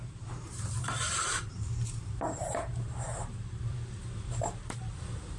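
Kitchenware handled on a counter: a plastic strainer and plates knocked and scraped, with a rubbing scrape a little after half a second in and a few sharp knocks, the sharpest about four and a half seconds in. A steady low hum runs underneath.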